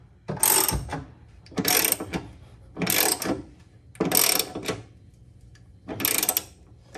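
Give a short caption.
Hand ratchet wrench tightening a bolt on the truck bed's tie-down anchors.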